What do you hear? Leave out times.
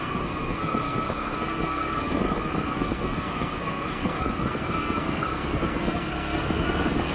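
Motorcycle engine running steadily while riding, with occasional knocks and rattles from the rough gravel road surface.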